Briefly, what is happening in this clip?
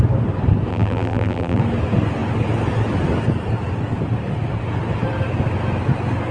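Motorbike engine and road noise heard from on the moving bike, with a low steady hum throughout.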